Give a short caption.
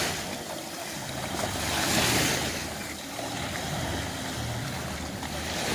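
Small waves breaking and washing up the sand.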